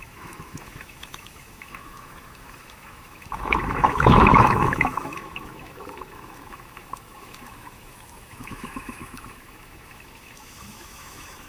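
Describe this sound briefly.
Scuba diver exhaling through a regulator underwater.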